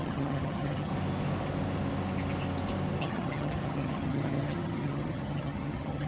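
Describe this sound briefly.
Vehicle engine running with road noise, heard from inside the vehicle while driving: a steady drone.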